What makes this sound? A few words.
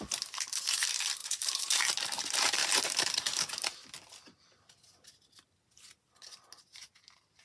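card pack wrapper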